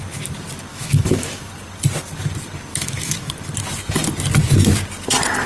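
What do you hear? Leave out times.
Irregular small clicks and light knocks from hands handling an opened smartphone.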